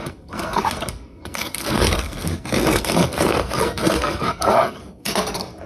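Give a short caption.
Serrated bread knife sawing through the crisp crust and crumb of a sourdough boule in quick back-and-forth strokes, with the crust crunching.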